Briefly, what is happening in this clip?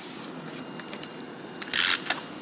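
Tombow Mono adhesive tape runner being pressed and drawn across a paper star.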